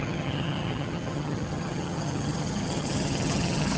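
Small motor scooter engine approaching, its hum coming in about three seconds in and growing louder, over a steady low background rumble.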